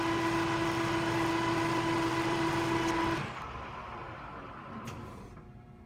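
Metal lathe turning a steel shaft with a carbide insert, running steadily with a constant tone under the noise of the cut. About three and a half seconds in the machine stops and the sound drops away, followed by a faint click and one sharp knock near the end.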